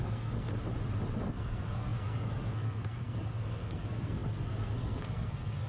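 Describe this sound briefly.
Wind rushing over the camera microphone and tyre noise from a road bicycle riding at speed in a group.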